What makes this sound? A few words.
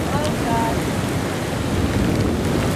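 rain and wind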